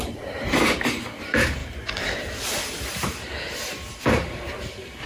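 Kitchen utensils knocking on a worktop while gingerbread dough is rolled and cut: soft knocks about one and one and a half seconds in, and a sharper knock about four seconds in.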